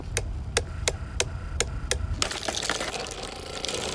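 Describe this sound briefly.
Irregular sharp knocks and cracks of a plastic SMC table fan and its wire grille being struck with a metal club and handled, with long stretches of rapid clatter.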